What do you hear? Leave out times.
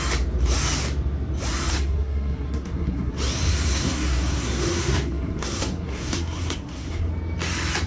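J.C.K (JC Kawasaki) 2112C cordless drill motor running in reverse in many short trigger bursts.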